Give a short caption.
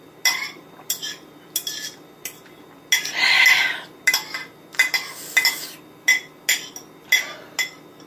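Eating a bowl of extremely hot Korean fire noodles: utensils clicking and clinking against the bowl.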